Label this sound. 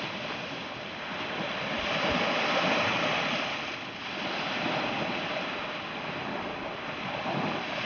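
sea waves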